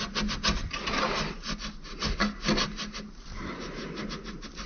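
Light clicks, taps and scraping as a steel roll-cage tube and a thin sheet-steel gusset are handled and rubbed against each other. The clicks are busiest in the first three seconds, then the sound fades to a faint rustle.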